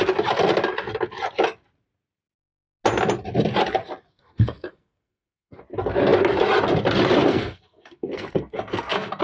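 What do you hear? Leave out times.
Metal parts and hand tools clattering and scraping against the opened housing of a 5 kg demolition breaker as it is worked on by hand.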